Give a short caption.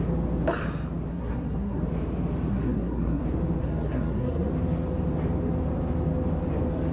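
Heinrich Lanz steam engine running with its flywheel turning, a steady mechanical rumble and hum.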